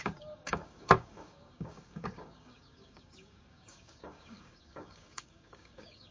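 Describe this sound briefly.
A cleaver knocking on a wooden chopping block while quail are cut up.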